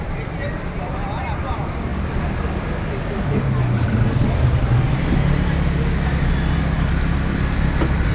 Zhonghua Rd., Pingtung City - Walking through the market
Walking in the traditional market